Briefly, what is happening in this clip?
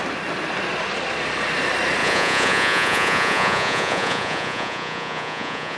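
A road vehicle passing close by.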